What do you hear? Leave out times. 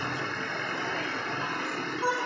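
Town street ambience heard from a footbridge.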